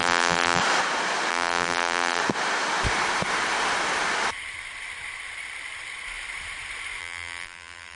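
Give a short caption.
Waterfall water rushing over rock as a steady hiss, its level jumping abruptly up and down several times.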